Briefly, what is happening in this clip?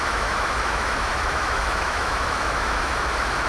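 Shallow river water rushing steadily over stones, a constant hiss with a low rumble underneath.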